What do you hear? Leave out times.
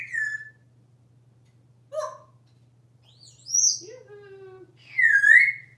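An African grey parrot whistling and calling: about five separate whistles and squawks.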